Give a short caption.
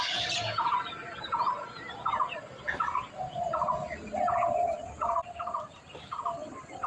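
Birds calling.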